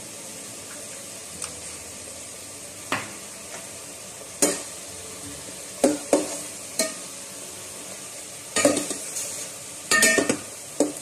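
Chicken pieces sizzling in an aluminium pot while a ladle stirs and turns them. The ladle knocks sharply against the pot about ten times, mostly in the second half.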